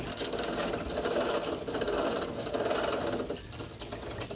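A machine running with a fast, even rattle for about three and a half seconds, then dropping away.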